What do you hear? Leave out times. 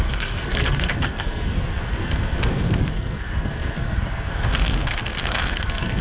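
Wind buffeting the microphone of a moving camera, a steady heavy rumble with a few brief louder hisses.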